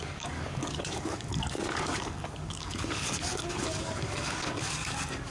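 Close-up eating sounds of two people: chewing and lip smacks while slurping in leafy greens, with many short sharp clicks scattered through.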